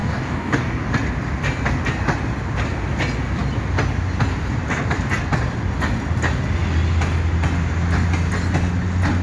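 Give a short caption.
Stone-loaded freight hopper wagons rolling steadily past, their wheels clicking and clattering over the rail joints in a continuous run.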